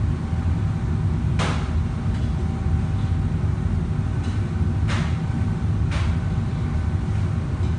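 Steady low rumble of a commercial kitchen's wok range and extractor hood, with a faint steady whine. Three short scraping strokes of a ladle in a wok come about one and a half, four and a half and five and a half seconds in.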